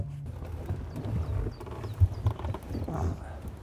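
A golf cart's steady low motor hum cuts off about half a second in as the cart stops. Irregular knocks, creaks and footsteps follow as people climb out of the cart onto the pavement.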